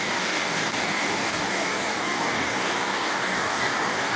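Small creek running, a steady wash of water.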